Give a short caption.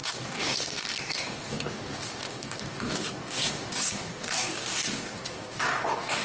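Knife and gloved hands working an eel on a plastic cutting board, filleting it open.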